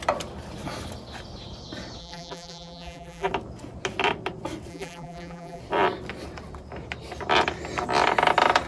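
Socket ratchet working a strap-type oil filter wrench: scattered single clicks, then a quick run of ratchet clicks near the end. The new oil filter on the generator engine is being snugged a little past hand-tight so that it won't leak.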